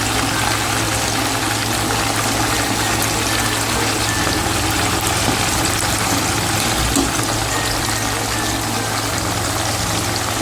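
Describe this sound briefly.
Chicken pieces deep-frying in hot oil in a wok, a steady sizzle, with metal tongs clicking lightly against the pan a couple of times as the pieces are turned.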